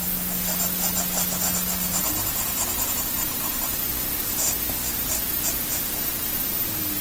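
Graphite pencil scratching on paper in quick short sketching strokes, in clusters with brief pauses, over a steady low hum.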